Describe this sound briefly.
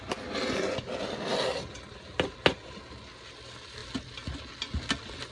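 A chef's knife scrapes diced bell pepper off a plastic cutting board into a hot stainless Instant Pot inner pot.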